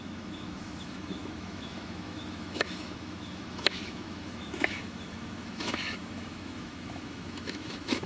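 Outdoor ambience with a steady low hum and a faint regular high ticking, then a few sharp knocks about a second apart. Near the end, a knife chopping through raw plantain onto a wooden cutting board gives a quick cluster of sharp knocks.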